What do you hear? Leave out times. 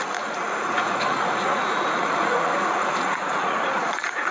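Steady outdoor vehicle and traffic noise.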